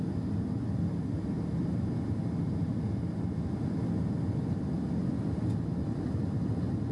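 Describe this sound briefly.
Boeing 767-300ER jet engines running at climb power shortly after takeoff, heard inside the cabin near the wing as a steady, deep roar that does not change.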